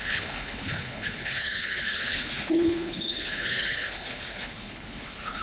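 AT-S2000 CNC panel bender running a bending cycle on sheet metal: a steady hissing machine whine, with a few clicks and a heavier thump about two and a half seconds in, easing off near the end.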